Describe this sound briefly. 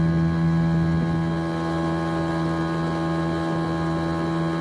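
Yamaha 2 hp outboard motor running at a steady throttle, pushing a small boat: an even drone whose pitch holds steady throughout.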